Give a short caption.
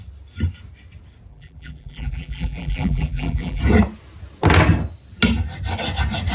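Flat steel burnishing tool scraping and rubbing along a beeswaxed wooden axe handle in repeated strokes, knocking down rough spots and pressing wax into the grain. Short strokes give way to longer stretches of scraping later on.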